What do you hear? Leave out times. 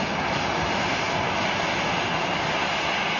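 Boeing 737-800's CFM56-7B turbofan engines running at ground idle: a steady jet whine with several high tones over a rushing noise.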